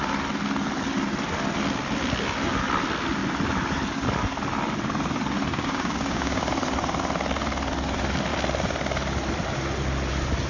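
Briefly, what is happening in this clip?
Light single-engine helicopter taking off.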